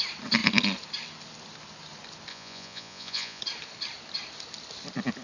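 Sheep giving two short, low bleats, one about half a second in and another near the end, beside a newborn lamb being licked clean. Faint crackling of dry leaves comes between the calls.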